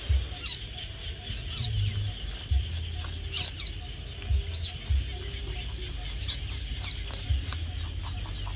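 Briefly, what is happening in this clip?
A rabbit biting and chewing a raw cucumber: a string of crisp crunching clicks over a low rumble, with a few short high animal calls in the background.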